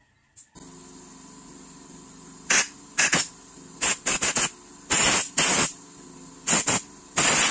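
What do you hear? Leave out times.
Paintbrush scrubbing Honda Vario 110 carburetor parts in cleaning fluid, a faint rapid scratching.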